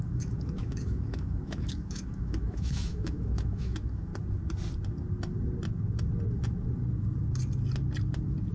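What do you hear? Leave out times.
Eating sounds: irregular small clicks and taps of a fork on a plate, with chewing, over a steady low background rumble.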